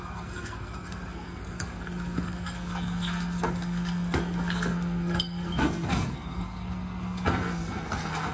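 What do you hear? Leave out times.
Rear-loading recycling truck's diesel engine running at raised speed while plastic carts are tipped into the hopper.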